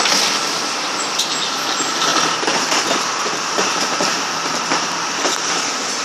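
Plastic wheelie bin rolled on its wheels over rough concrete: a steady rumble with irregular clacks and knocks, about one or two a second.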